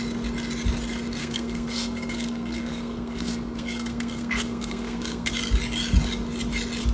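A spoon stirring borax powder into warm water in a small plastic cup, with soft scraping and light clinks against the sides and a few light knocks, as the borax is dissolved until the water runs clear. A steady low hum runs underneath.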